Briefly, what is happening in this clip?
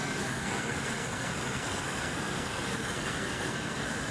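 Steady drone of a small plane's engine heard inside the cabin in flight.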